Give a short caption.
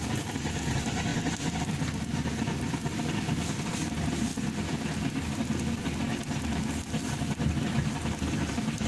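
A steady, low, engine-like mechanical drone, unbroken throughout.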